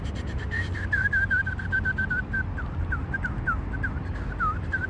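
A spinning reel being wound in after a cast, ticking rapidly and steadily; the ticks fade out about four seconds in. Over it runs a string of short, high whistled notes, several ending in a quick downward slide.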